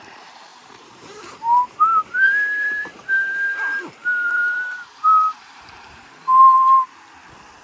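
A person whistling a slow tune of about eight clear notes: it climbs over the first few notes, then steps down, and ends on a falling slide.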